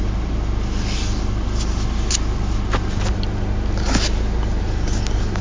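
Steady low mechanical hum with a few faint clicks and brief rustles about one and a half to three and a half seconds in.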